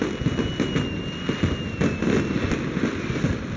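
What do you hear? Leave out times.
Aerial fireworks display in a dense barrage: rapid bangs and crackling shell bursts one on top of another.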